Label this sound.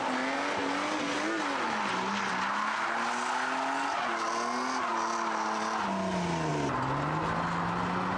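car burnout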